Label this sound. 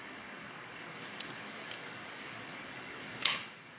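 light switch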